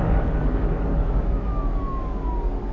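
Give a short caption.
A distant police siren wailing, its pitch sliding slowly down and up, fading away over a low rumble.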